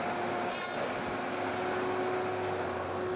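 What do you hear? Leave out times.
John Deere tracked feller buncher running hard, its engine and hydraulics making a loud steady noise under the whine of the spinning disc-saw felling head.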